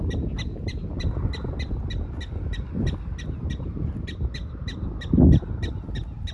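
A black-tailed prairie dog giving a rapid, steady series of short, high alarm chirps, about four a second, at the beagle nosing around its burrows. A single low thump comes a little past halfway.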